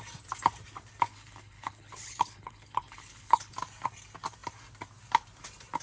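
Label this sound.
horse hooves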